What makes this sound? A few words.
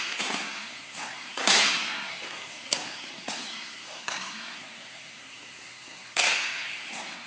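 baseball mitt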